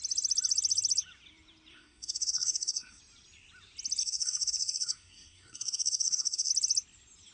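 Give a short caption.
Chipping sparrow singing.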